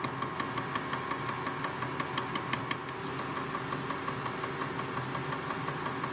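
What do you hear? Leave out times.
A small electric machine motor running steadily.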